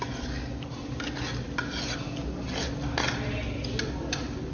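Light scattered clicks and faint scraping of a thin metal pick working against the shell of a raw egg, prying off shell fragments, over a low steady hum.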